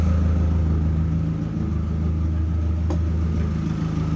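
BMW 318ti four-cylinder engine idling steadily. It is running louder than normal because exhaust escapes from the open upstream oxygen-sensor port ahead of the catalytic converter. A single light click comes about three seconds in.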